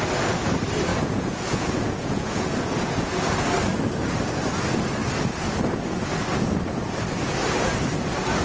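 Gusting wind buffeting the microphone on the open deck of a moving ferry, over the rush of water along the hull.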